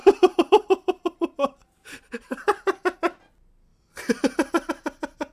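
A man laughing in three bouts of rapid ha-ha pulses, with short pauses between them.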